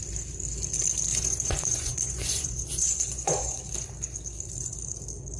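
Small ball rolling and rattling across a tile floor, with two sharper knocks about one and a half and three seconds in.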